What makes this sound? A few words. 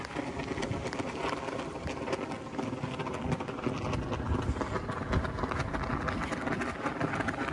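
footsteps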